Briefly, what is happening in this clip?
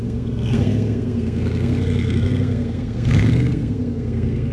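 A first-generation Ford GT's supercharged V8 running at low speed with two short rev blips.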